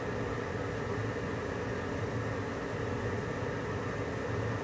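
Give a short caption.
Steady whirring hiss of submersible machinery, with a faint steady hum running through it.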